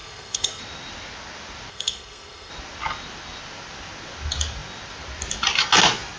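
Sparse, quiet clicks of a computer mouse and keyboard as windows are switched, with a louder click about five and a half seconds in.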